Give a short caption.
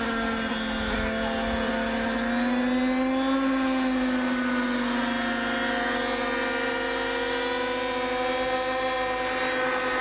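Radio-controlled model helicopter's engine running at high, steady revs, a loud continuous engine note with overtones.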